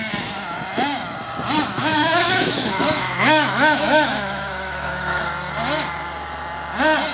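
Small nitro engines of RC monster trucks, one an HPI Savage X, revving up and dropping back in quick blips several times as the trucks drive on dirt. A steadier low engine drone runs under the second half.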